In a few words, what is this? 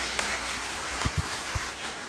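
applause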